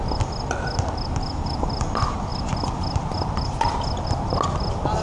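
Pickleball paddles striking a hard plastic ball during a rally: sharp hollow pops at uneven intervals, the loudest near the end.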